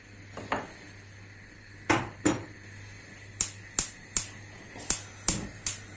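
A small copper pan is set down on a gas hob's metal grate with two clanks. Then the hob's spark igniter clicks steadily, about two or three sharp clicks a second, as the burner is lit.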